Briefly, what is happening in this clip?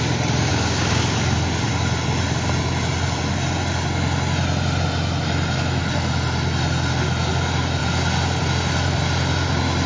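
Diesel tractor engine running at a steady drone while it drives a tractor-mounted hydraulic road-sweeper brush along the road.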